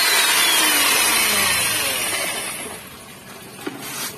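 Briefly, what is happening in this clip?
Corded electric drill with a mixing rod running steadily as it churns thick green liquid soap in a plastic bucket.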